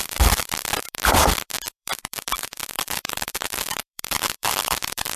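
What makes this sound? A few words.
knock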